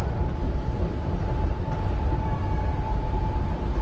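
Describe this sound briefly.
Escalator running.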